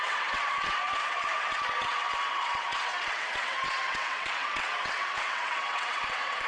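Spectators applauding: a steady clatter of many hand claps.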